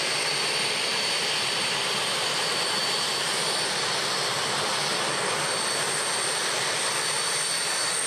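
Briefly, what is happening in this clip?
The twin General Electric CJ610 turbojets of a Messerschmitt Me 262 replica run steadily on the ground. A constant high whistling whine sits over a loud, even hiss of jet noise.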